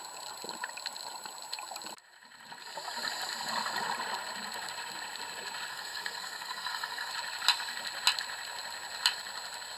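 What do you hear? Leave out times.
Underwater sound through an action camera's waterproof housing: a diver's regulator bubbles gushing in bursts over a steady crackle of sharp clicks from the reef.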